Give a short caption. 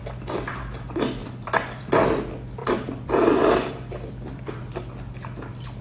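A person slurping long noodles, with a series of loud, short, noisy slurps and small mouth clicks in between.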